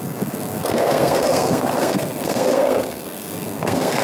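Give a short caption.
Mountain bike rolling down a dirt trail: tyre and gravel noise with rattles and clicks, dropping away briefly several times.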